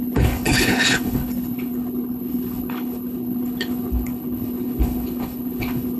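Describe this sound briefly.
Plastic squeeze bottle of French's yellow mustard being squeezed over a bowl of food.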